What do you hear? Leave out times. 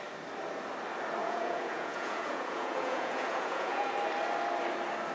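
Mitsubishi rope-traction passenger elevator car travelling downward.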